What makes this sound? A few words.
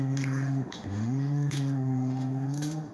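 voice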